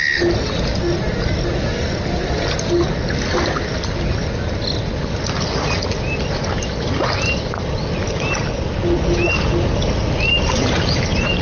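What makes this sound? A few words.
outdoor ambience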